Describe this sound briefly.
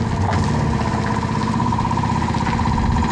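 Trolleybus running in street traffic.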